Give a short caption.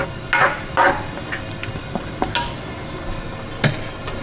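A spatula scraping and stirring through thick pork-blood stew in a cast-iron wok, in irregular strokes. The stew is being stirred continuously so the blood does not clump.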